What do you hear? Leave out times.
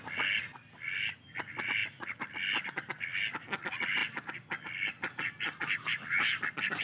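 A flock of domestic ducks quacking over and over, with occasional knocks of a cleaver cutting fish on a wooden chopping block.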